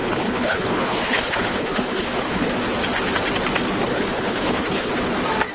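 Steady hiss and background noise of a recorded 911 phone line with nobody speaking, with a few faint clicks. The level drops suddenly just before the end.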